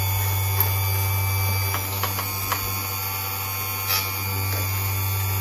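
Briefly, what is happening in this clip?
Chicago Electric electric chainsaw chain sharpener's motor running with a steady hum, its grinding wheel spinning free between teeth. A few light clicks come as the chain is moved and set for the next tooth.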